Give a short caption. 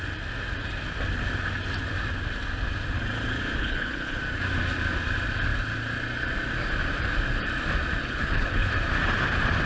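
A quad bike's engine running steadily as the quad is ridden along a road, heard from on board.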